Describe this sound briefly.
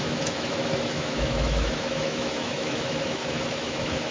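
Salmon steaks sizzling skin-side down on a grill grate over open flame: a steady sizzle with a few faint crackles, the fish oils in the skin cooking off.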